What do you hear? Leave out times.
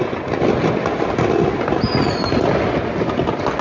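Many fireworks going off across a city at once: a continuous barrage of bangs and crackles from aerial rockets and firecrackers, near and far.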